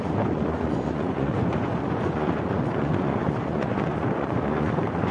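Wind buffeting the phone's microphone: a steady, heavy low rush of noise, with a few faint clicks near the end.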